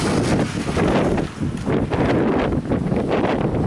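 Loud wind buffeting the camera microphone, rising and falling in gusts.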